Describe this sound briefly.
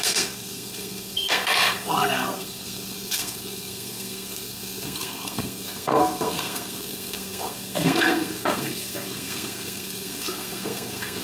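Metal utensil and saucepan being handled.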